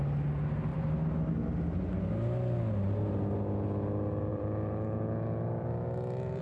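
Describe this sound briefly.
Subaru Impreza hillclimb race cars with turbocharged flat-four engines, revving hard through a hairpin.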